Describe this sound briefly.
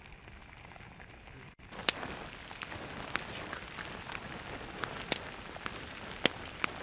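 Molten lava flowing over and burning a grassy slope: scattered sharp crackles and pops over a steady hiss.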